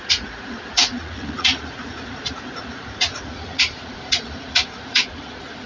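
Light, sharp ticks at uneven intervals, about one every half second, as a paintbrush dabs paint onto fabric stretched taut in an embroidery hoop. A soft thump near the end.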